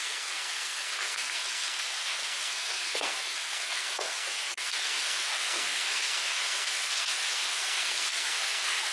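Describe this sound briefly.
Heavy rain falling steadily, with a few louder drips standing out now and then.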